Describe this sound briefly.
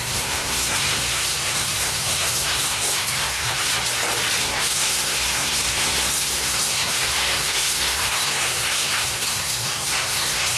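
Hose-type pet grooming dryer blowing a steady, loud rush of air while blow-drying a puppy's coat, with a low steady motor hum underneath.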